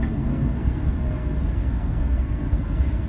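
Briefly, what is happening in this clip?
Boeing 787-10 airliner rolling out along the runway after landing, heard from inside the cabin: a steady low rumble of wheels and engines with a faint steady whine over it.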